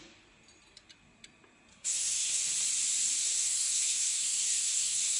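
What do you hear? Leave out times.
A few sharp metal knocks and clinks as steel wheels and shaft parts are handled.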